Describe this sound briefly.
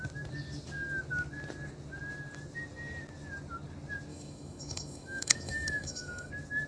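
A person whistling a slow, wavering tune in short phrases, over a steady low hum, with a couple of sharp clicks.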